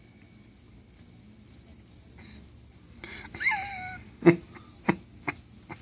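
A few sharp crunches in the second half as a roach is bitten and chewed, coming just after a short voice sound that falls in pitch. A faint high chirping runs underneath.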